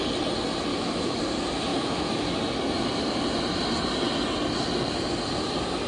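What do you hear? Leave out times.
Workshop piston air compressor running steadily, with compressed air hissing from the hose-fed spray gun.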